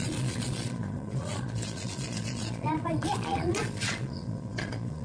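Irregular rubbing and scraping strokes on motorcycle engine parts being cleaned, over a steady low hum, with a few words spoken about three seconds in.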